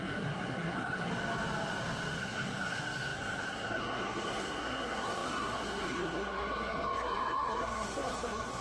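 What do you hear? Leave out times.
Sotetsu 12000-series electric train pulling into the platform.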